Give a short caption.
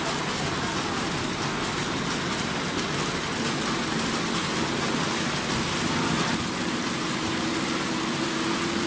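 Rope braiding machine running, its bobbin carriers circling on the track under an electric motor: a steady, even mechanical noise with a low hum beneath it.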